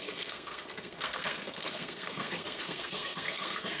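Wire whisk stirring a thin milk, sugar and flour mixture in a stainless steel mixing bowl: quick wet sloshing with the wires scraping and clinking against the metal, getting busier about a second in.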